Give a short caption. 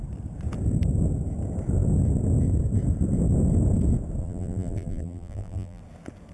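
Footsteps crunching on loose desert rock, with wind rumbling on the microphone in uneven gusts.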